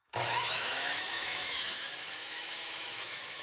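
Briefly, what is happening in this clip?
Sliding miter saw making two cuts through a glued-up pallet-wood bench top to trim its ends. Each time the motor whines up to speed, the blade cuts through the wood, and the saw winds down.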